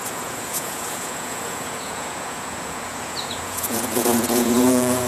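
Bumblebee beating its wings in a low, pitched buzz that starts about four seconds in and grows louder near the end, over a faint steady hiss.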